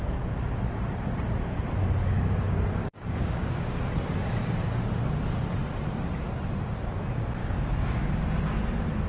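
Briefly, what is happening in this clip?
Street traffic noise: cars and motorcycles passing on the road, a steady rush with low engine hum.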